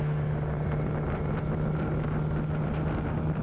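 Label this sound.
boat motor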